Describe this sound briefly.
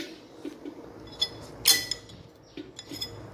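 A metal spoon clinking against a ceramic bowl several times, with light scraping between the clinks.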